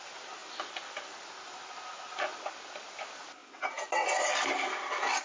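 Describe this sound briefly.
Metal spoon clinking and scraping against a stainless steel mixing bowl as ingredients are spooned in and stirred, in a few short bursts with quieter gaps between them.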